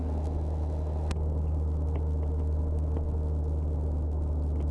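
Motorcycle engine running at a steady cruising speed, recorded on board: a steady low drone with wind and road noise over it. A single sharp click a little over a second in.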